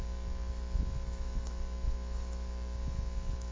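Steady electrical mains hum with a buzz of fixed higher overtones, running under the recording with no speech.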